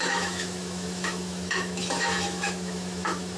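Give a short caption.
Steel spatula scraping and knocking against the inside of an aluminium pressure cooker as spices are stirred into a frying masala, in irregular strokes over a light sizzle. A steady low hum runs underneath.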